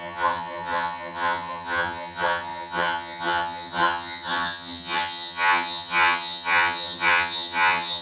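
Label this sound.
hand saw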